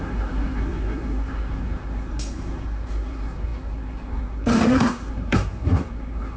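A loud clattering knock with a clink about four and a half seconds in, followed by two lighter knocks, over a steady low hum.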